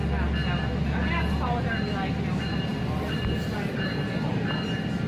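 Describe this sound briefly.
SMART diesel multiple-unit railcar heard from inside the passenger cabin as it pulls away from a station: a steady low engine and running rumble with a faint high whine.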